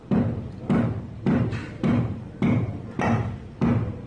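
Serving spoon tapped repeatedly against the dish to shake off the last of the batter: seven evenly spaced knocks, about one every 0.6 s, each ringing briefly.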